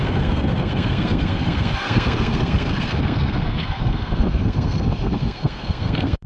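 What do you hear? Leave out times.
1929 Oakland American Six's six-cylinder engine running as the car drives, with a steady rush of wind and road noise over the microphone.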